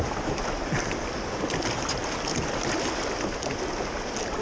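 Choppy river water slapping and lapping against a small aluminium boat's hull, with steady wind rumbling on the microphone and scattered small splashes and ticks.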